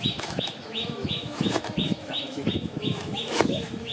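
A chef's knife slicing through firm wood apple flesh, knocking sharply on the wooden cutting board a few times as slices come free. A quick, evenly repeating high chirp, about three a second, runs throughout.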